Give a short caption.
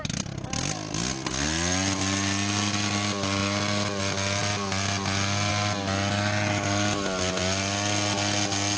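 Quad bike (ATV) engine running close by.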